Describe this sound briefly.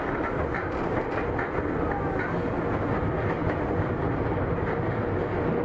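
Seibu 9000 series electric train pulling away. After a couple of knocks, the traction motors whine in several tones rising steadily in pitch as it accelerates.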